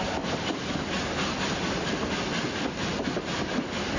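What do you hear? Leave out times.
Steam train running along the track with a steady rumble and wheel clatter over the rails.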